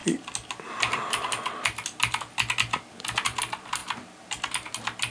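Typing on a computer keyboard: quick, uneven runs of keystrokes with a short lull a little past the middle.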